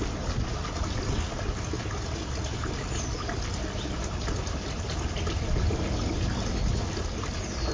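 Water trickling steadily in a shallow, pebble-bottomed garden pond stream.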